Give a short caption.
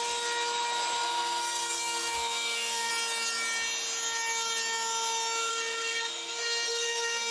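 Skil 100 electric power planer running with a steady high whine while its cutter head shaves a foam surfboard blank, with a rough rasping hiss from the cut.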